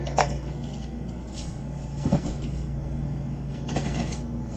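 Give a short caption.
Butter and minced garlic sizzling softly in a frying pan over a steady low hum, with a few short sharp clicks and light knocks.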